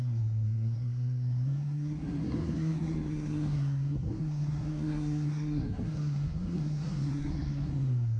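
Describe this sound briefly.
Watercraft engine running hard at speed.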